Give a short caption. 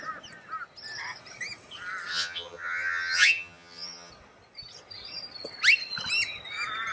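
Chirps and short calls from several birds of a mixed flock, coming and going throughout.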